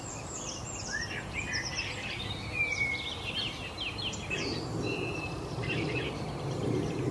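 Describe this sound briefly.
Many small birds chirping and twittering in a busy chorus of short, quick notes, over a steady background hiss.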